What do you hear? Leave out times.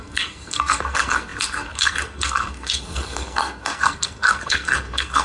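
Eating sounds of a person biting into and chewing crayfish in sauce: many short, irregular clicks and crunches of mouth and shell.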